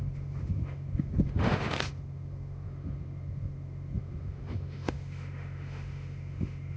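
Portable generator engine running steadily with a low hum. There is a brief scrape about one and a half seconds in and a few light taps later.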